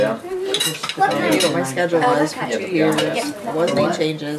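Cutlery scraping and clinking on plates and dishes, in scattered sharp clicks, over indistinct chatter of several people at the table.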